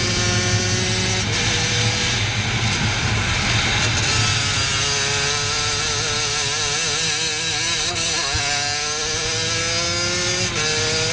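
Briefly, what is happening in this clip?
Racing kart engine heard onboard at speed, its pitch climbing again and again as it accelerates out of corners and dropping back when the driver lifts.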